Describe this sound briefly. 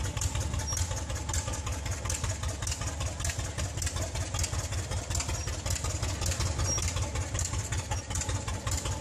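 Vintage John Deere two-cylinder tractor engine running at a slow, steady pace, its exhaust giving a quick even popping beat.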